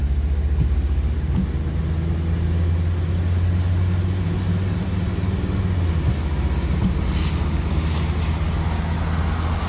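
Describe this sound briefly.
Hummer H3 driving, heard from inside the cabin: a steady low engine drone with tyre and road noise on a wet road.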